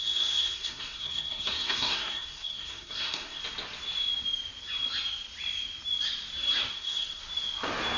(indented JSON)
{
  "title": "Düsseldorf, Bauernhäuser Weg, Pferdestall",
  "date": "2008-06-16 17:34:00",
  "description": "Pferdehof am Segelflughafen Düsseldorf, Hubbelrath, im Stall, Hundewimmern, Pferdehufe\n- soundmap nrw\nproject: social ambiences/ listen to the people - in & outdoor nearfield recordings",
  "latitude": "51.27",
  "longitude": "6.85",
  "altitude": "110",
  "timezone": "Europe/Berlin"
}